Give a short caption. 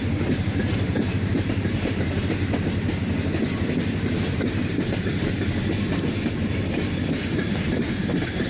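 Long passenger train of couchette coaches rolling past, its wheels clattering rhythmically over the rail joints over a low rumble.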